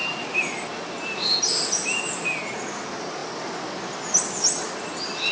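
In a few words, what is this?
birds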